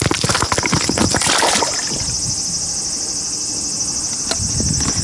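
A quick run of rustling and scraping clicks for about two seconds, then a steady high insect drone carries on alone.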